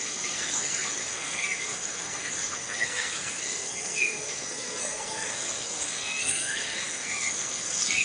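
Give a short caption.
Rainforest soundscape: many birds chirping and calling in short, scattered phrases over a steady high-pitched insect drone.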